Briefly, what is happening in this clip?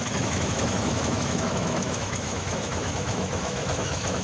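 Auto-rickshaw's small engine running steadily as it drives, with road noise, heard from inside the open cab.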